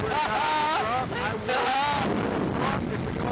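A rider laughing in a high, wavering squeal for about two seconds, over steady wind rushing on the microphone as the ride capsule flies.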